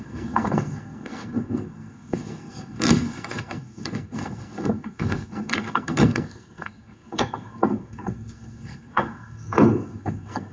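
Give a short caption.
Irregular knocks, clicks and rubbing from hand work on car parts while a clutch master cylinder is twisted and slid into place.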